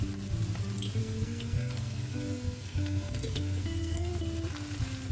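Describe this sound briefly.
Split peas, minced meat and onion frying in oil with tomato paste in a nonstick pan, sizzling steadily while being stirred with a spatula, with a few sharp clicks of the spatula against the pan.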